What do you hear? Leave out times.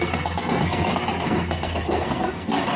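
Diesel engines of Komatsu PC210 hydraulic excavators and a dump truck running steadily, with several sudden crashes as rock and soil are dropped into the dump truck's bed.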